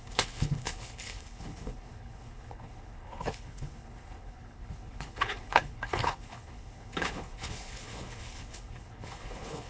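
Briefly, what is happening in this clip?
Hands handling trading cards and their pack wrappers: wrapper crinkling and tearing, with scattered short clicks and snaps as cards slide and tap against each other.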